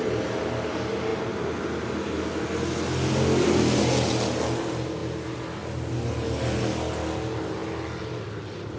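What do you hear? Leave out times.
Thunder Bomber dirt-track stock cars running together around the clay oval.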